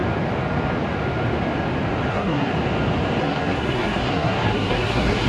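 E7 series Shinkansen train starting to pull out of the station: a steady running noise that grows a little louder, with a low rumble coming in near the end.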